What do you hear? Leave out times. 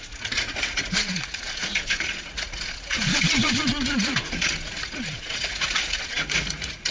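Scrap strips and crushed drink cans rattling and crackling irregularly as terriers dig and hands pull the debris aside, with a few short calls.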